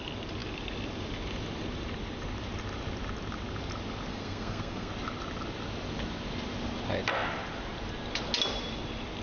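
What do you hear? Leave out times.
Espresso machine running through a shot extraction: a steady pump hum under a noisy hiss. Glass shot glasses clink sharply a few times as they are swapped under the portafilter to split the shot.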